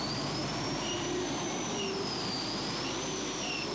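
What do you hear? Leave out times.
A three-turbine pulling tractor running flat out under load as it drags the sled.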